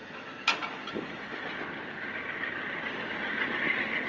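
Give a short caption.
Amtrak passenger train rolling away along the track: a steady rumble of wheels on rail that swells slightly a couple of times, with a few isolated sharp clicks.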